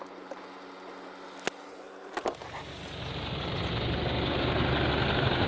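Car cabin with a faint steady engine hum and two sharp clicks, then wind and road noise rushing in and swelling for about two seconds as the car's window opens while driving.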